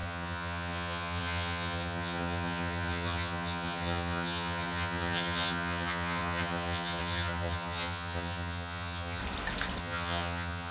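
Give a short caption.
Hot oil in a wok crackling and spitting with scattered sharp pops, over a steady low rumble.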